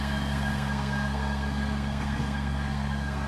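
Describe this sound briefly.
Grimme Tectron self-propelled potato harvester lifting potatoes, with a tractor running alongside: a steady low engine drone with a thin, steady high whine from the machinery.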